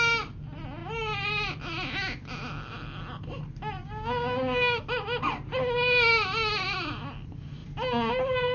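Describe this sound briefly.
Newborn baby crying.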